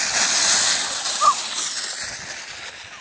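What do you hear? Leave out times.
A wooden toboggan hissing and scraping over crusty snow.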